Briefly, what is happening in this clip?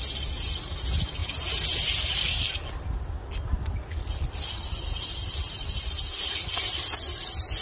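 Spinning reel being cranked as a hooked fish is reeled in, with wind rumbling on the microphone.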